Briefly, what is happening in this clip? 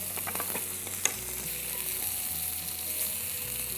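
Masala-coated fish fillets shallow-frying in oil in a pan, giving a steady sizzle. A utensil clinks against the pan several times.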